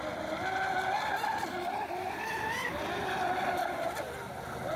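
Fine Design Marine 'Snack Attack' RC catamarans running at speed on 12S electric power: a high motor-and-propeller whine that rises and falls in pitch over a hiss of spray.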